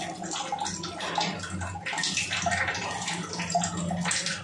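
Pesarattu batter sizzling on a hot cast-iron tawa as a ladle spreads it in circles, with soft scraping of the ladle through the batter.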